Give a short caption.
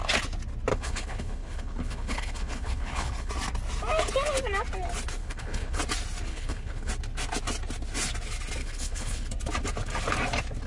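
A cardboard box being opened and its paper packing handled, with irregular sharp clicks, rustles and scrapes, over a steady low rumble inside a car.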